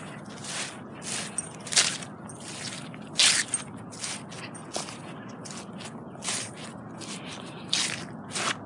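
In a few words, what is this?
footsteps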